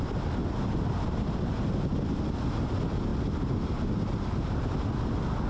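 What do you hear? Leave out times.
Steady wind noise on the microphone, a loud, low rumble that never lets up.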